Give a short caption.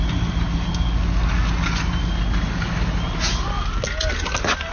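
Steady low vehicle rumble heard from inside the car.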